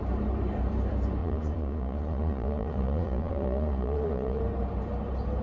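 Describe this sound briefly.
Cabin sound of a 2001 Mercedes-Benz O405NH diesel bus on the move: a steady low engine and road rumble.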